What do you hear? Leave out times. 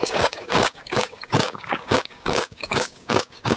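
Shaved ice topped with passion fruit pulp being crunched and chewed close to a clip-on microphone.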